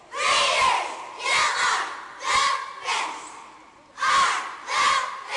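A squad of young cheerleaders shouting a cheer together in loud, rhythmic bursts, about one a second.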